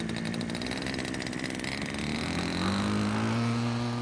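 Engine of a radio-controlled model Corsair warbird running at high power on take-off. About three seconds in, its note rises and grows louder, then holds steady.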